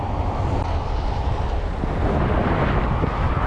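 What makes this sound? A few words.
wind noise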